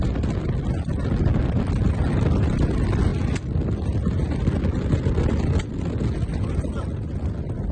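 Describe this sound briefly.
Loud, steady rush of wind and vehicle noise from a car driving fast across rough ground with its window open.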